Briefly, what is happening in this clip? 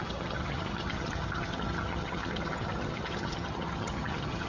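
Samosas deep-frying slowly in oil on a low flame: a steady, gentle sizzle with scattered small pops and crackles.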